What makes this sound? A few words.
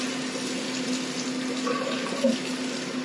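water tap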